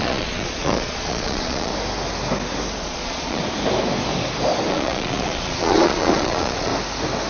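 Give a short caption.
High-pressure car-wash lance spraying rinse water onto a scooter and the wet concrete floor: a steady hiss that swells and fades as the jet moves over different surfaces.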